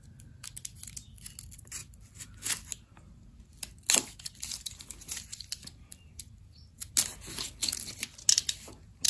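Clear packing tape on a small cardboard mailer being slit with a utility knife and torn away, with irregular crackles and sharp clicks.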